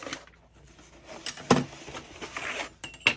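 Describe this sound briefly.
Stiff paper-backed bookcloth rustling and scraping as it is unrolled, slid and smoothed on a cutting mat, in stretches that stop and start. A couple of sharp knocks from a metal ruler being laid down.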